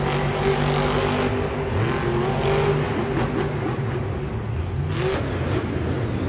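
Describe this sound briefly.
Monster truck engine running loud and revving, its pitch rising and falling as the truck is driven hard, heard across the stadium.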